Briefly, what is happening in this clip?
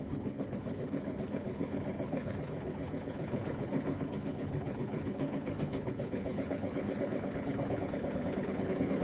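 Electrolux front-loading washing machine running its spin.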